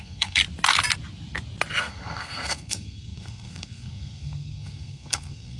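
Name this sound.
tin can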